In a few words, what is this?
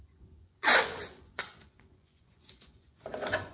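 tape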